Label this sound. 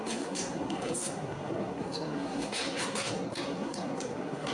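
lobster shell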